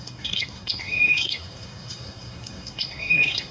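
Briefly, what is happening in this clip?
Prinia (perenjak) calling actively.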